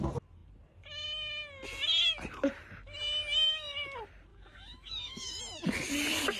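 A cat meowing: four long meows of about a second each, bending up and down in pitch, then a harsher, noisier yowl near the end.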